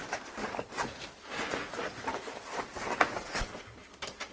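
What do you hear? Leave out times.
Zipper being drawn along the fabric cover of a soft 3D printer enclosure, a rasping run of small ticks with the cloth rustling.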